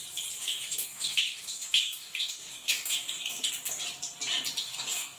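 Nigella seeds (kalo jire) sizzling and crackling as they are dropped into hot oil in a metal kadai, a steady hiss dotted with small pops.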